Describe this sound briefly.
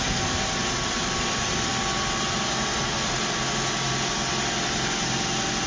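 Mercedes M119 5.0-litre V8 in a W201 running steadily on a chassis dynamometer: a loud, even drone whose pitch drifts only slightly.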